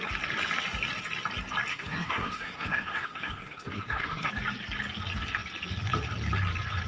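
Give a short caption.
Flour-coated chicken pieces deep-frying in a pot of hot oil: steady sizzling and bubbling with small crackles.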